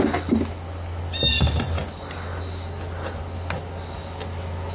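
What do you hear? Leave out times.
A few soft clicks and knocks.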